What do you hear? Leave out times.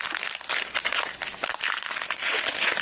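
Foil trading-card pack wrapper being torn open and crinkled.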